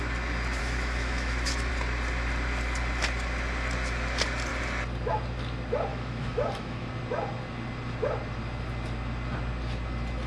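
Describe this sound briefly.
Chamber vacuum-packing machine running with a steady low hum, with plastic vacuum bags crackling as they are handled.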